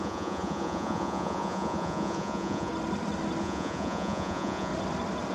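Steady hum of distant road traffic and engines, with a low engine drone that fades out about two thirds of the way through.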